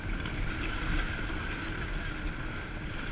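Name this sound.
river water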